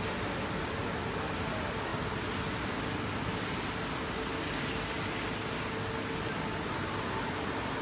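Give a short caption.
Automatic car-wash tunnel with water jets spraying cars in a steady, loud rush and a faint steady machine hum beneath.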